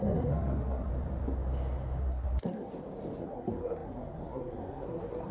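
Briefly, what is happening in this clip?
Motor-driven lift running under a load it is rated too light for: the furnace is thought to weigh over the lift's 500-pound rating.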